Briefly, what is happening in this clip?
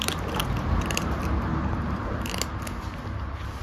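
Several kittens crunching dry cat food kibble, an irregular run of crisp chewing clicks.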